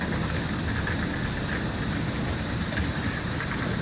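HO scale model coal hopper train rolling along the track: a steady, quiet running noise with a few faint clicks.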